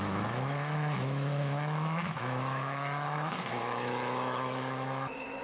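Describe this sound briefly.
Rally car engine accelerating hard and climbing in pitch, dropping back at each of several upshifts.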